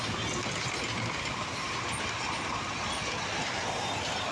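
Steady road traffic noise: a general hum of vehicles on a city road.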